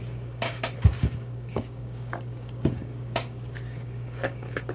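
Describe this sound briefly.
Craft-supply jars and lids handled on a tabletop: scattered clicks and knocks as containers are closed, moved and set down.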